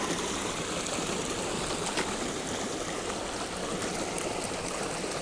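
Small creek rushing and splashing over a low rock ledge, a steady hiss of flowing water. Near the end comes a brief, loud, falling voice-like sound, a short exclamation.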